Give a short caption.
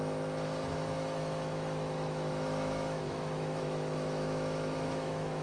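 Yamaha MT-10's crossplane inline-four engine running at steady highway speed.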